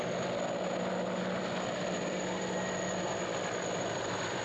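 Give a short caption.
Mil Mi-24V Hind E attack helicopter flying a close pass: the steady, loud noise of its main rotor and twin turboshaft engines.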